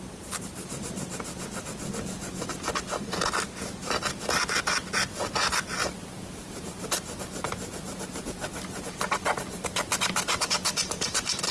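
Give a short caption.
A plastic stick scraping and crushing pressed eyeshadow powder in a makeup palette.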